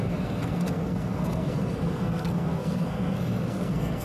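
Steady low hum of restaurant background noise with faint indistinct chatter, broken by a few soft clicks and taps of eating with a plastic fork.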